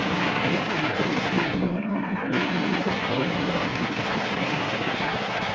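A dense, continuous barrage of gunfire and explosions, a recorded war soundscape played loudly. The top end thins briefly about one and a half seconds in.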